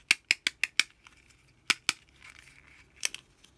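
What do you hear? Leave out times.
Small plastic toy compact mirror handled close up: quick runs of sharp clicks and taps from fingernails on the hard plastic, in four bursts, with soft rustling and single clicks between.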